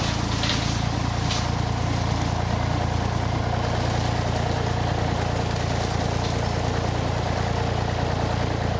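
1958 Massey Ferguson 35 tractor engine running steadily at a low, even speed, with a couple of faint clicks in the first two seconds.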